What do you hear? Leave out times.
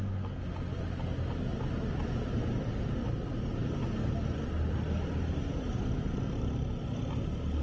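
Engine and road noise of a road vehicle on the move.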